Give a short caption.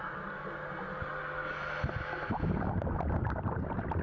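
Underwater lake sound: a steady motorboat engine and propeller whine carried through the water over a low rumble.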